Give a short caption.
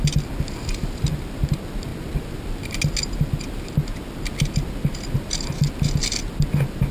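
Via ferrata climbing gear and movement: scattered sharp metallic clinks, like carabiners striking the steel safety cable, among irregular low knocks and scuffs from the climber against the rock.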